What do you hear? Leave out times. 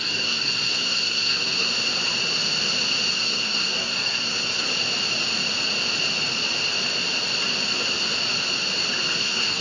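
Jet turbine engine running steadily: a constant high-pitched whine of several tones over an even rushing noise.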